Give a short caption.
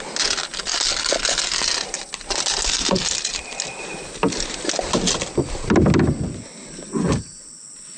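Irregular rustling and scraping with several dull thumps on a plastic boat hull as a freshly caught snakehead (toman) is handled on the boat floor and lifted out.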